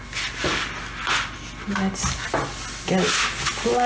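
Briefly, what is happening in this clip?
Hands rubbing and sliding over the plastic cover sheet of a curling diamond painting canvas to flatten it: soft rustling.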